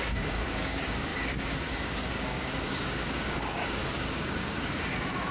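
Bus-terminal hall ambience: a steady low rumble of background noise, with two dull thumps about a second and one and a half seconds in.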